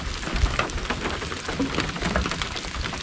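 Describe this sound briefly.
Steady rain falling on a lake and its pebbly shore. A few heavy thumps and knocks of gear being loaded into an aluminum-trimmed canoe cut through it.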